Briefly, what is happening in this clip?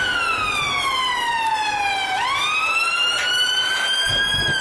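Emergency siren wailing.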